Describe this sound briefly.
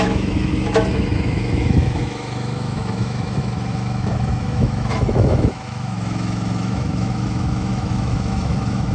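Mini excavator's small engine running steadily while the boom and tilting bucket are worked, with occasional short knocks from the machine.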